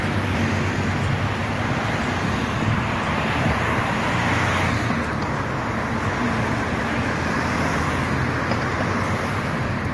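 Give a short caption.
Busy city road traffic: cars and a van passing close by one after another, a steady mix of engine and tyre noise.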